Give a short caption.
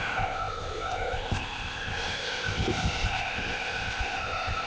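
A motor whining steadily.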